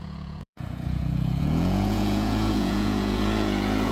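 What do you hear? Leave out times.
CFMoto CForce 600 ATV's single-cylinder engine revving and pulling hard under acceleration, its pitch rising and falling again and again through the CVT clutch.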